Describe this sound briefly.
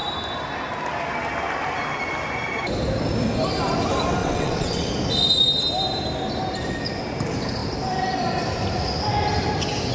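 Live indoor basketball game in a gym.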